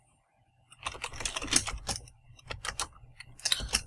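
Computer keyboard typing: after a brief near-silent pause, a quick, irregular run of keystrokes starts about a second in.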